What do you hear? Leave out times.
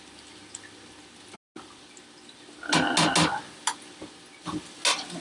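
Spatula stirring shallots and pepper in a frying pan: sparse light taps and crackles.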